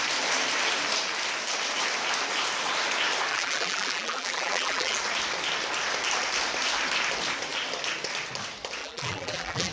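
Audience applauding: dense, steady clapping that thins out into scattered separate claps near the end.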